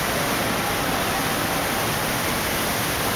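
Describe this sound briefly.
FlowRider sheet-wave machine running: a steady rush of pumped water pouring up the padded ramp.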